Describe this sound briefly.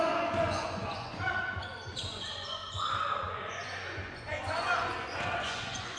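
A basketball bouncing on a hardwood gym floor during play, with players' indistinct voices calling out, all carried on the reverberation of a large gymnasium.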